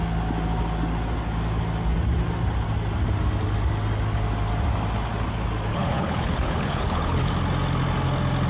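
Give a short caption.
Medium farm tractor's diesel engine running steadily under load while its rear rotary tiller churns wet paddy mud. The engine note shifts a little in pitch now and then, with a faint whine above it.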